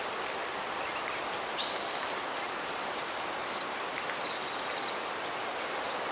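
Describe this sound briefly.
Outdoor spring ambience: an insect's steady high-pitched trill runs without a break over a soft even hiss.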